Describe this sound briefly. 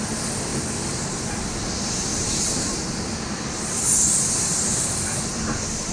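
Steady mechanical rumble of a Sunkid Heege Butterfly ride car running up and down its steel mast track.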